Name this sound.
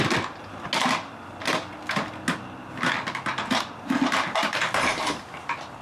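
plastic toys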